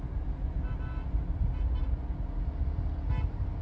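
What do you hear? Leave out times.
Mahindra Bolero Neo driving on the road, heard from inside the cabin: a steady low rumble of engine and road noise.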